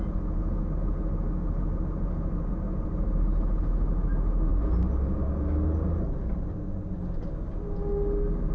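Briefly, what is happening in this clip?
The Cummins ISC straight-six diesel of a 2002 Blue Bird CS bus, heard from inside the passenger cabin as it runs. Its note steps up and down several times, with a few sharp clicks and rattles.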